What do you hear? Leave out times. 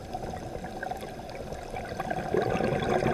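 Scuba diver breathing through a regulator underwater.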